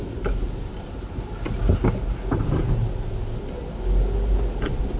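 Car on the move: steady low road and engine rumble with a few short clicks and knocks, the loudest about two seconds in.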